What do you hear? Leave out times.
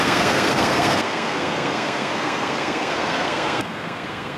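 A small creek running and splashing over rocks.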